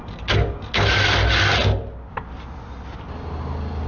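Cordless drill boring through the sheet-metal floor of the cargo well: a short burst of drilling about half a second in, then about a second of steady drilling that stops before halfway.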